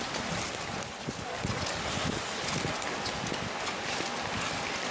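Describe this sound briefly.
Ice skate blades scraping and gliding over rink ice, a continuous hiss, with the voices of other skaters in the background.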